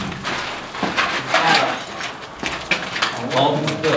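Shuffling footsteps and scattered knocks on a gritty concrete floor, with low voices in the room.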